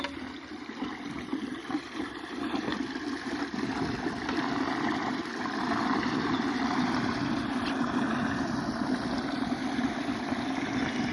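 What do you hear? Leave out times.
Pond water rushing down a 12-inch overflow drain pipe through its canary-cage trash guard.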